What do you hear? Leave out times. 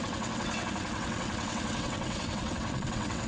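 Engine of a geotechnical drilling rig on a river pontoon running steadily.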